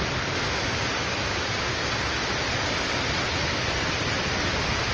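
Steady rushing hiss of water from a tall fountain jet falling and spraying, even throughout with no changes.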